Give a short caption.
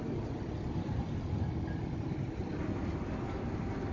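Moored passenger ferry's engine running steadily alongside the quay, a continuous low rumble with a steady hum.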